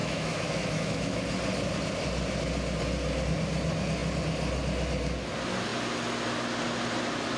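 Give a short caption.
Ford 408 Windsor stroker V8 with 48mm Inglese sidedraft carburetors, running on an engine dyno and settling down to a steady idle after a full-throttle pull.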